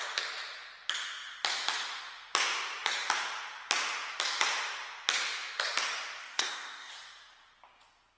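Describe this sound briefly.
Tap shoes' metal taps striking a wooden board in repeated shuffle steps.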